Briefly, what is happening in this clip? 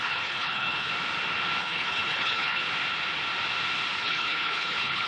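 Boeing RC-135W Rivet Joint's four CFM56 turbofan engines running at taxi power.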